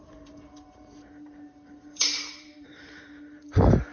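A sudden sharp bang about two seconds in, with a short ringing tail, over a faint steady hum. Near the end a loud sigh blows on the microphone.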